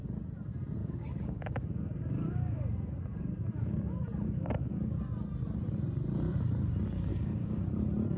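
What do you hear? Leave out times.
Several small motorcycle engines running close by, under the chatter of a crowd of men.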